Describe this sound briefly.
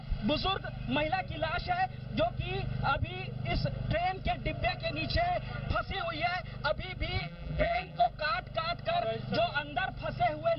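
A man talking continuously into a hand microphone, over a steady low hum.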